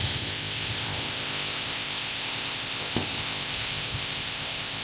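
Steady hiss with a low steady hum underneath: the background noise of a speech recording during a pause in the talk.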